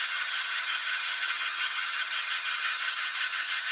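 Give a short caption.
Diesel locomotive sound from an ESU LokSound V5 Micro decoder in an N scale GE Dash 8-40BW, played through a 9 mm × 16 mm sugar-cube speaker, so the engine sound comes out thin and rattly with no deep bass. It runs steadily while the model moves along the track.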